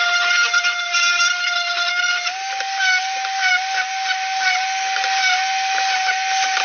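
Makita cordless random orbital sander running, sanding the edges of small softwood blocks: a steady high whine that shifts slightly in pitch, over the hiss and scratch of the pad on the wood.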